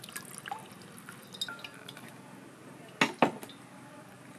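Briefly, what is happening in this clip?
Hands washing a whole raw chicken in a steel bowl of water: irregular splashing and dripping.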